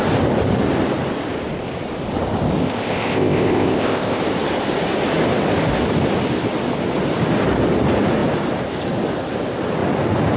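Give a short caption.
Ocean surf.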